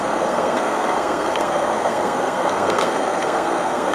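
Portable gas camping stove burning steadily under a pot of water being heated to the boil: an even hiss, with a few light clicks, one about three seconds in.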